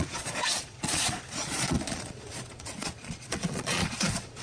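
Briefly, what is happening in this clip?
Rigid pink foam insulation board scraping and squeaking against the wooden joists as it is pushed down into the floor frame.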